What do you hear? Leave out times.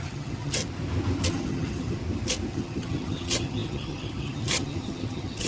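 Banana flower florets being cut against a boti's upright blade.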